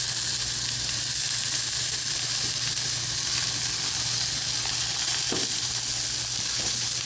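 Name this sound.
food sizzling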